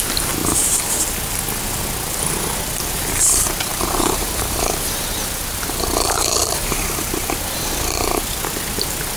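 Domestic cat purring steadily, very close to the microphone, with a few brief rustling noises, the loudest about six seconds in.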